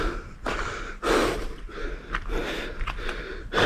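A person breathing hard while hiking uphill: a run of heavy, noisy breaths, roughly one a second.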